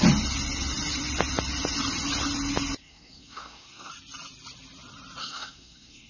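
Steady hiss with a faint low hum that cuts off suddenly about two and a half seconds in, leaving only faint, scattered low sounds.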